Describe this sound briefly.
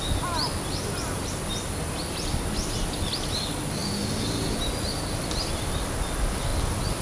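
Scattered short bird chirps over a steady low rumble of outdoor background noise.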